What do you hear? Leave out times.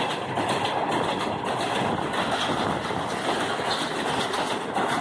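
Diesel-hauled passenger train of Pakistan Railways, the Karachi Express, passing close by at speed. A loud rumble is packed with rapid clickety-clack of the coach wheels over the rail joints.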